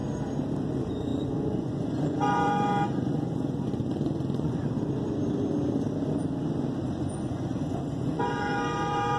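Vehicle horn honking twice over a steady street-traffic din: a short blast about a quarter of the way in and a longer, louder-held blast near the end.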